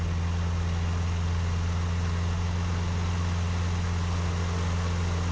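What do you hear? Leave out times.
Kitfox light aircraft's engine and propeller running steadily.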